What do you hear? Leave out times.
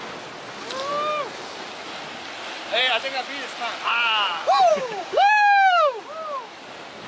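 Surf washing against jetty rocks, with several loud rising-and-falling pitched calls over it.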